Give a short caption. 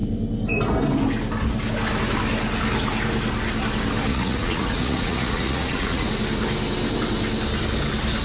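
A low steady hum.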